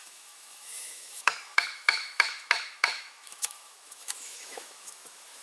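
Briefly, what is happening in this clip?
Hand saw cutting through a red alder log in quick, dense strokes.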